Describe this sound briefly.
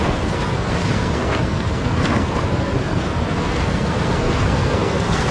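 River water rushing in a steady, unbroken noise.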